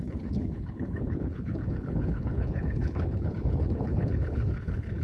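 Yamaha outboard motor running steadily on a small fishing boat, a dense low rumble mixed with wind and water noise.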